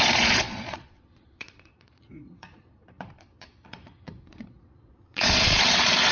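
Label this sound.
impact wrench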